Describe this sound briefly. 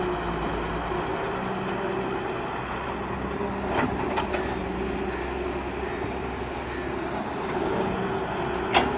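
Diesel engine of a Doosan 140W wheeled excavator running steadily under load as it digs, with a few sharp knocks.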